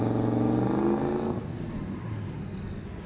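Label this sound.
car engine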